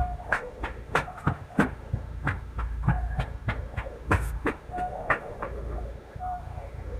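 Metal pen nib scratching and ticking on lined paper as cursive letters are written, in short irregular strokes a few times a second, over a faint low hum.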